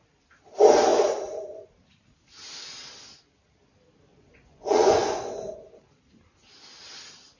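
A man breathing hard through overhead presses with resistance bands: two loud breaths out about four seconds apart, each followed by a quieter breath in.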